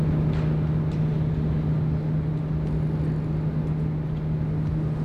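Steady low electrical hum of a refrigerated drinks vending machine, one unchanging low tone over a low rumbling background, cutting off sharply near the end.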